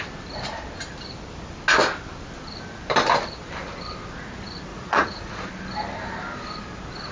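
Sharp metallic clanks and knocks from metal parts being handled and fitted during reassembly of a mobility scooter's rear end: three loud ones about one and a half, two and a half and four and a half seconds in, the middle one doubled. A cricket chirps steadily in the background.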